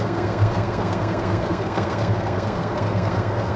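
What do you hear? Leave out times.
A pempek fish cake frying in hot oil in a wok: steady sizzling with scattered crackles and pops, over a steady low hum.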